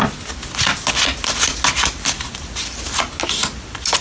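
A tarot deck being shuffled and handled by hand: a run of light, quick card flicks and taps.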